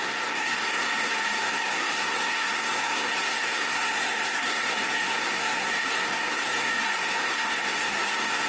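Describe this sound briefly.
Food processor motor running at full speed, chopping hard-frozen banana chunks: a loud, steady whir with a high whine at several fixed pitches.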